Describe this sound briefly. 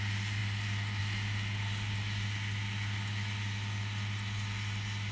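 Tractor engine running steadily with a low, even hum as it pulls a slurry tanker spreading liquid manure.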